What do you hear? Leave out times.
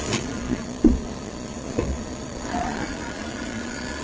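Mazak Integrex 200 SY CNC turning center running: a steady machine hum.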